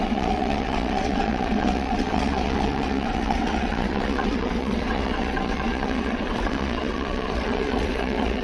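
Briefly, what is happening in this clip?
Large turbocharged diesel engine running steadily on a test stand during a run-up test. Its even running note holds with no change in speed.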